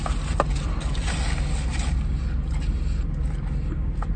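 Steady low hum inside a car cabin, with faint small clicks and rustles of eating and a paper napkin being used.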